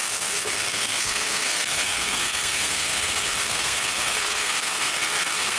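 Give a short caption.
Raw ground-beef patties sizzling in hot oil on a preheated ridged griddle pan, just laid down to cook.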